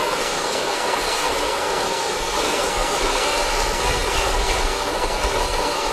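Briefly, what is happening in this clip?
Handheld butane gas torch burning with a steady hiss as its flame heats a steel knife tang, the first step in burning the tang into a wooden handle.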